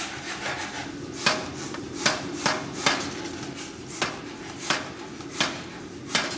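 Beche power hammer running with a steady machine drone and striking red-hot steel on its die in about eight single blows at uneven intervals. The sound cuts off suddenly near the end.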